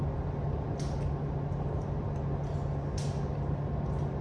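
A steady low mechanical hum fills the room. About a half and two and a half seconds in there are brief scraping rustles, as chopsticks work noodles out of a cardboard takeaway noodle box.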